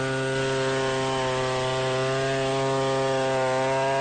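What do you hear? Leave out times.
Stihl 070 two-stroke chainsaw ripping along a log in a freehand milling cut.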